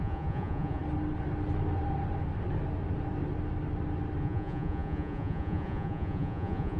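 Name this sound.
train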